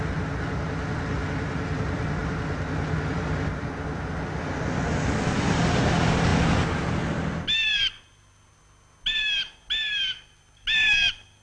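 A car drives past on a road, its engine and tyre noise swelling as it comes close and cutting off suddenly about seven and a half seconds in. Then a bird gives four short calls.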